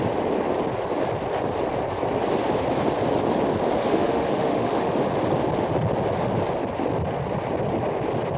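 Steady running noise of a moving train: a dense, even rumble that holds without a break.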